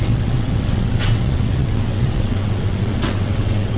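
Steady low mechanical hum of kitchen equipment, with two faint clicks about one and three seconds in.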